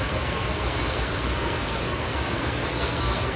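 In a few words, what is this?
room tone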